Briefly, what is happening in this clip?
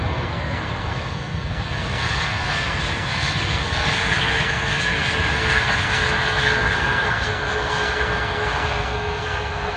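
Airbus A340-600's four Rolls-Royce Trent 500 turbofans rumbling as the airliner rolls out on the runway just after touchdown, growing steadily louder as it nears.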